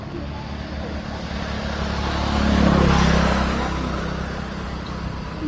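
A motor vehicle driving past: its engine and tyre noise swell to a peak about halfway through, then fade away.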